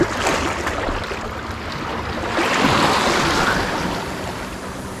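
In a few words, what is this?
sea waves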